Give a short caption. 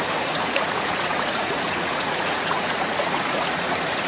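Steady running-water sound, like a flowing stream, with no breaks or changes.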